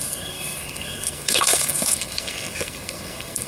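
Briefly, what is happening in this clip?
Charcoal fire in a short clay furnace crackling, with many small sharp pops and clicks, and a few louder knocks from a wooden stick poking the charcoal.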